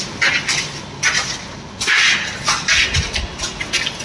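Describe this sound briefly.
Footsteps scuffing and scraping on a bare concrete floor scattered with grit and debris, in an irregular walking rhythm.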